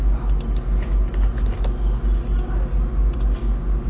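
Computer mouse and keyboard clicks in small scattered groups over a steady low electrical hum.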